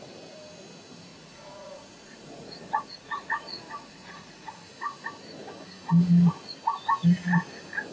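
Animal calls: short, high calls repeating irregularly from about three seconds in, joined near the end by a few louder, low-pitched calls.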